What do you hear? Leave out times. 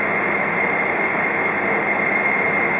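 Cabin noise inside a Boeing 777-200 taxiing, its GE90 jet engines running at idle: a steady high whine over an even rushing hiss and low hum.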